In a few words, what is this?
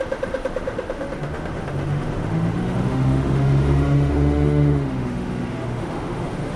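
crossing signal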